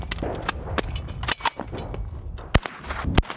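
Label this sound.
gunshots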